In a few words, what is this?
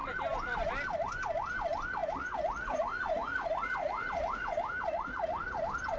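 siren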